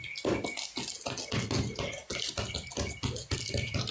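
Fingers patting and pressing a soft, sticky ball of yeast dough flat on a silicone baking mat: a quick, irregular run of light taps, the sharpest about half a second in.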